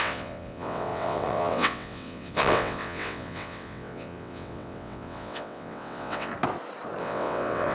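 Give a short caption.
Skateboard wheels rolling over stone pavement in three runs, each broken by sharp cracks of the board striking the ground.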